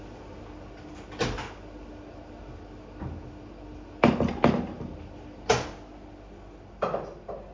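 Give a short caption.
A wooden room door being handled and opened: several sharp clicks and knocks, spread irregularly, over a faint steady hum.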